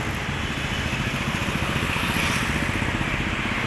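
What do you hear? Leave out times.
Street traffic on a busy city road: cars and motor scooters passing.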